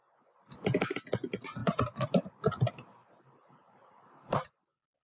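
Typing on a computer keyboard: a quick run of keystrokes lasting about two seconds, then a single louder click near the end.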